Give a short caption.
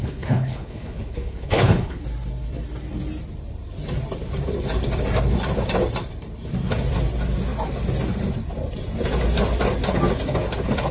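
Sany SY155C excavator's diesel engine running under hydraulic load as the boom and bucket work, with many irregular knocks and clatter in the first two-thirds, settling to a steadier rumble later on.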